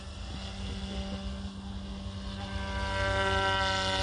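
Radio-controlled model helicopter flying, a steady whine of its motor and rotor that grows louder and shifts slightly in pitch near the end as it comes closer.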